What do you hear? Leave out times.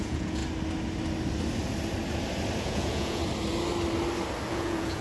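Heavy diesel engine of a Cat 349F hydraulic excavator running while it loads dirt into a bottom-dump truck.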